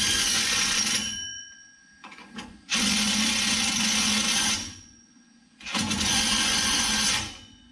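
Compact cordless impact driver running nuts down onto U-bolts, rattling in three bursts of about one and a half to two seconds each, then a few short blips near the end as the nuts are snugged up.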